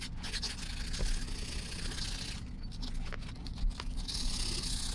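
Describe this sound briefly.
Rapid back-and-forth scrubbing by hand inside an oiled steel plate from an Ingersoll-Rand air impact, working off surface rust.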